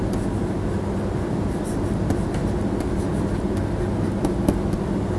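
Stylus tapping and scratching lightly on a tablet surface while words are handwritten, heard as scattered faint ticks over a steady low hum.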